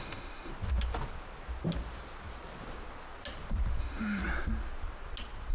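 A handful of sharp snaps and clicks of dry brush and rotted wood debris being moved through, over an uneven low rumble.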